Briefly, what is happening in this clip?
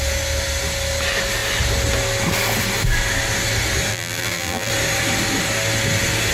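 A steady mechanical hum holding one constant tone over a hiss.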